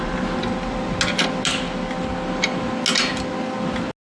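Wrench turning a nut welded onto a broken steel bolt in an aluminum engine block, giving a few sharp metallic clicks, a couple about a second in and a couple about three seconds in, as the bolt backs out. A faint steady hum runs underneath.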